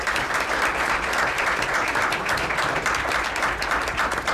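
Audience applauding: many hands clapping together, starting abruptly.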